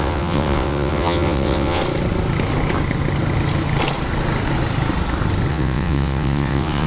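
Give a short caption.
Honda Click 125i scooter under way, its single-cylinder four-stroke engine humming steadily under road and wind noise.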